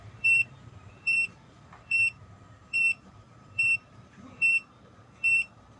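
HKS turbo timer beeping in short, high, evenly spaced beeps a little more than once a second as it counts down after the ignition is switched off. Beneath the beeps is a low hum from the Ford Everest's turbo-diesel engine, which the timer keeps idling until the countdown ends.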